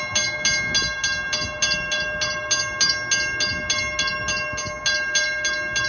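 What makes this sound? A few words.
crossing bell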